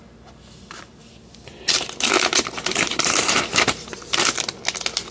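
Foil trading-card pack wrapper being torn open and crinkled by hand: a run of irregular rustling tears that starts about one and a half seconds in and lasts a few seconds.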